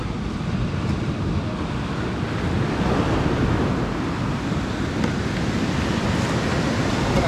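Sea surf breaking on the beach, heard as a steady wash of noise mixed with wind on the microphone.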